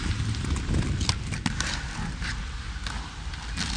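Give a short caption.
Inline skates rolling over paving stones and asphalt.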